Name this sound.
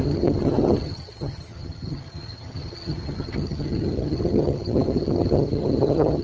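wind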